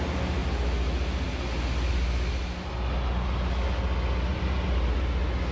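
Loram rail grinder running along the track: a steady, deep engine drone under a broad grinding hiss from the stones on the rail, with a brief dip in level about two and a half seconds in.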